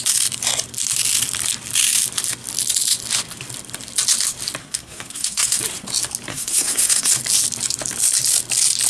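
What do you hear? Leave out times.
Velcro strap and nylon webbing rubbing and rasping as hands work them around a plastic MOLLE attachment: a long run of short scratchy rasps in quick succession.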